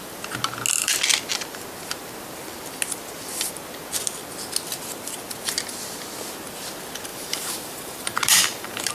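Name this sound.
tape dispenser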